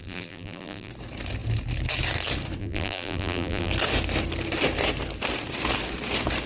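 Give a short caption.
Clear plastic packaging bag crinkling and rustling as it is handled and pulled open.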